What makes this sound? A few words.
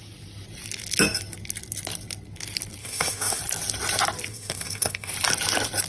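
frying oil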